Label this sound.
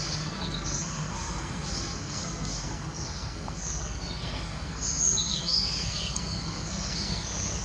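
animal calls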